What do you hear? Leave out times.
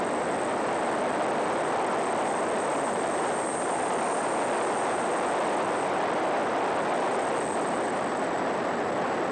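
Titan Tornado light aircraft's engine and propeller running, mixed with rushing wind, heard from on board during the landing approach.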